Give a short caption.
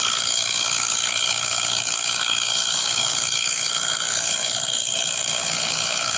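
CNC router spindle running with its cutter milling the side of a hardwood block: a steady high whine over the fast rattling chatter of the cutter in the wood, gradually getting quieter.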